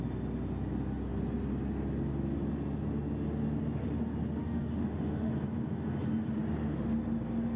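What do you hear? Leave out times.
Cabin sound of a LiAZ 6213.65 articulated city bus under way: a steady engine and drivetrain drone over tyre and road noise.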